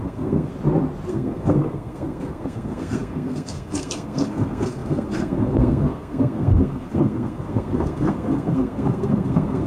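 A wide flat brush spreading gesso across a Masonite panel in repeated one-direction strokes: an uneven scraping and rustling, with a few sharper, higher scratches about three and a half seconds in.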